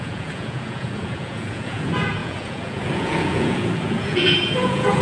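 Rusi Mojo 110cc motorcycle's small single-cylinder engine idling steadily, with a brief horn-like toot about four and a half seconds in.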